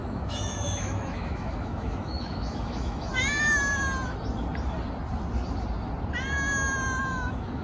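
Grey-tabby-and-white street cat meowing three times as a greeting to its feeder, each call lasting about a second; the first is faint and the middle and last are the loudest. A low, steady background rumble runs underneath.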